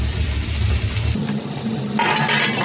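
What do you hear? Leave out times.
Sliced green beans, red capsicum and carrots sizzling in a hot stainless steel wok while being stir-fried.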